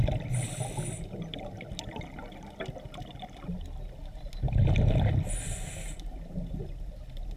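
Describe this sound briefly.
Underwater scuba breathing through a regulator.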